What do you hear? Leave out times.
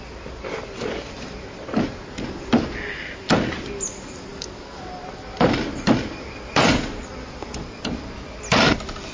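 Cleaver chopping through pork bones on a round wooden chopping block: sharp chops at irregular intervals, some in quick runs.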